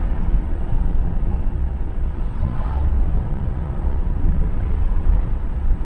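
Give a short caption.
Steady low rumble of a car driving at speed, tyre and engine noise heard from inside the cabin.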